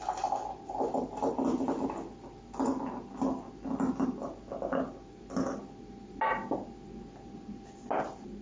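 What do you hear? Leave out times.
Thick hot chocolate pouring from a saucepan into a ceramic mug, with irregular soft glugs and plops.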